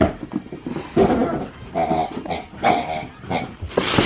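A pet dog making three short whining grunts about a second apart, after a sharp knock near the start.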